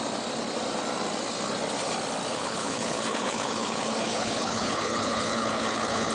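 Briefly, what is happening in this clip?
Carrier outdoor air-conditioning condensing unit running steadily, its fan turning behind the top grille with a constant mechanical hum.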